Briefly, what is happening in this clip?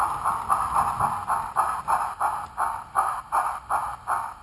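HO-scale Bachmann 0-6-0 steam switcher's DCC sound decoder playing fast steam chuffing through its small speaker.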